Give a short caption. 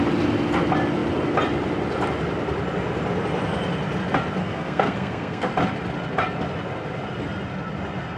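Brush Type 2 Class 31 diesel locomotive, with its English Electric 12SVT V12 engine, passing with a train of coaches.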